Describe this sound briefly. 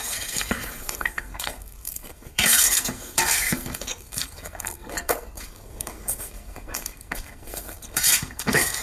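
Cutlery clinking and scraping against plates and bowls of food, in irregular sharp clicks, with chewing and crunching in between.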